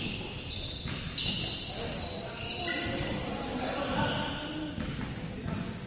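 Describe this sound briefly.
Basketball game on a hardwood court: the ball bouncing repeatedly, sneakers squeaking in short high chirps, and players calling out, all echoing in a large gym.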